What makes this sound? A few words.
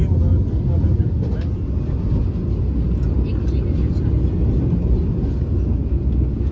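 train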